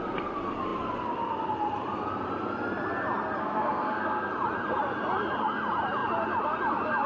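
Emergency vehicle siren: a slow wail that falls and then rises, switching about four seconds in to a fast up-and-down yelp of roughly three sweeps a second, over steady street noise. A second, higher siren tone glides slowly downward behind it.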